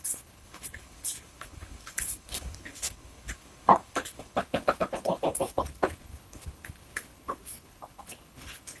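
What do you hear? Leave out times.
Chickens clucking.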